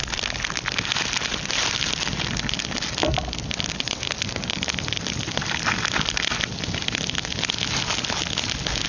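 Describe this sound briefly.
Butter sizzling and frying in a frying pan over a wood campfire.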